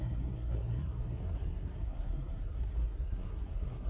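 Car driving steadily along a paved road: a continuous low rumble of engine and tyre noise.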